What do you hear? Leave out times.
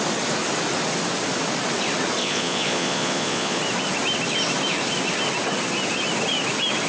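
Steady high-pitched insect trill.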